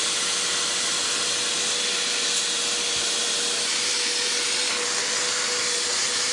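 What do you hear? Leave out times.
Bissell upholstery cleaner's suction motor running steadily with a constant whine as its hand tool is worked over the car seats.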